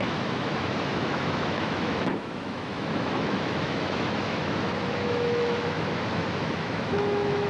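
Steady rushing noise of wind and surf on the camcorder microphone. A faint click comes near the start, then a single sharp firework bang about two seconds in. In the second half, long steady horn-like notes sound, one at about five seconds and another from about seven seconds on.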